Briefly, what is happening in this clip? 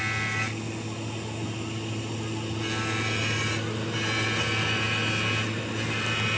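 A power tool working on the engine block.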